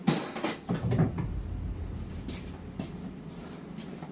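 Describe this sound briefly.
Metal hand tools and parts clinking and knocking.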